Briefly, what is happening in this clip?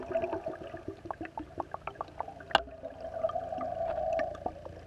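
A scuba diver's regulator breathing underwater.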